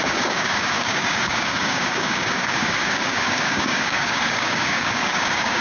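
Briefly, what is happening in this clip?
Shallow creek water rushing steadily over a small rock ledge, an even hiss.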